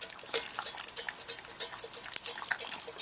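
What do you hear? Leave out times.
Shiba Inu eating wet, rehydrated dog food from a stainless steel bowl: a quick, irregular run of wet licking and smacking sounds, with the tongue clicking against the metal bowl.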